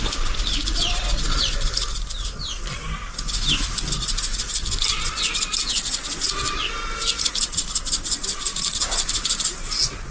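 Small birds chirping, many short falling calls, with stretches of rapid high ticking and a steady low rumble underneath.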